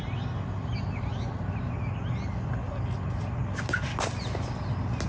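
A cricket bat striking the ball once with a single sharp crack, a fainter knock just before it.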